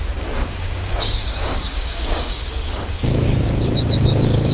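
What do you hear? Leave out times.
Birds chirping and trilling in repeated short high calls over outdoor ambience.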